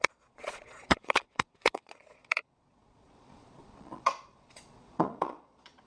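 Sharp clicks and knocks in quick succession for about three seconds, then a few scattered metal knocks over a faint steady hiss, as hands and a tool work on a partly disassembled Honda manual transmission's gear stack.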